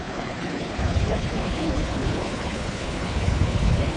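Steady rushing of a jungle waterfall pouring into its rock pool, with irregular low rumbles of wind on the microphone.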